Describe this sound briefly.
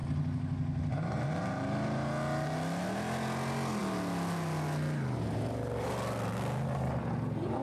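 Off-road race trucks, a Ford F-100 prerunner and a Ford Ranger, running flat out on a dirt track: engines revving hard, their pitch climbing and falling again and again through the gear changes.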